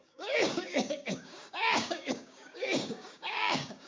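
A man giving a series of about four loud, exaggerated fake coughs into a handheld microphone, each with a falling pitch, staged as a coded cough signal for multiple-choice exam answers.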